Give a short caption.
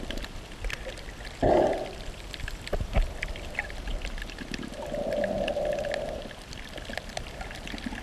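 Muffled underwater sound heard through a GoPro's waterproof housing: water gurgling and sloshing around a swimming snorkeler, with muffled breaths through the snorkel.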